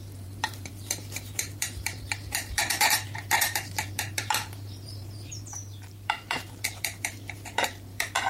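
A kitchen knife cutting through a baked, cheese-topped casserole in a glass baking dish: a run of irregular sharp clicks and taps as the blade meets the glass and the crisp browned edges, coming in two bunches, the first about half a second in and the second just past halfway.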